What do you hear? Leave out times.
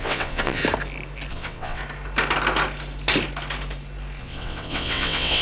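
Footsteps on a hard floor.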